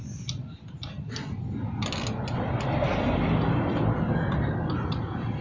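Light metallic clicks of a spark plug wrench as a new spark plug is fitted into a motorcycle's cylinder head. About one and a half seconds in, the steady rumble of a passing vehicle builds up and covers the clicks.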